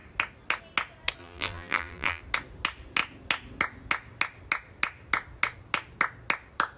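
One person clapping their hands in a steady, even rhythm, about three and a half sharp claps a second.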